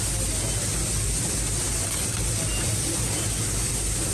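Steady low machine hum with two sharp clicks a quarter second apart about two seconds in, from a SWIFT automatic cable tie machine cinching and cutting a nylon tie around a bundle of PV cables.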